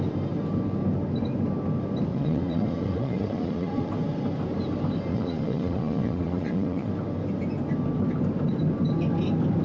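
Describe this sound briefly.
Excavator running, heard from inside the cab: a steady diesel engine and hydraulic drone, with the steel tracks clanking and giving short high squeals as the machine tracks over a rocky road to pack it down.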